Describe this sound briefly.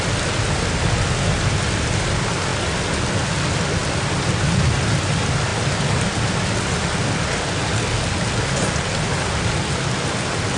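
Steady rain falling during a thunderstorm, an even hiss that holds at one level throughout.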